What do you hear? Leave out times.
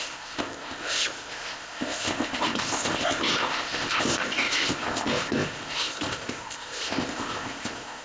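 Two jiu-jitsu grapplers rolling on gym mats.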